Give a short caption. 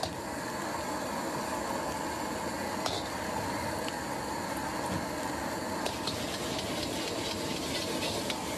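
Gas wok burner running at full flame under a carbon-steel wok, with noodles and vegetables sizzling and steaming as they are stir-fried. A metal spatula scrapes and clinks against the wok now and then.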